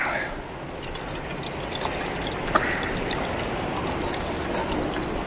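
Leftover bouillabaisse soup pouring from a metal pot through a handheld mesh strainer, a steady trickle of liquid with a few small clicks.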